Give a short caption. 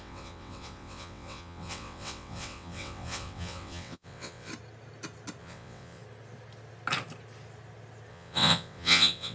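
Metal wire whisk stirring and clinking against a glass mixing bowl, with scattered sharp clinks and taps of kitchenware.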